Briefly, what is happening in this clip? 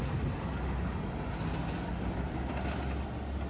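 Street traffic with a concrete mixer truck driving past.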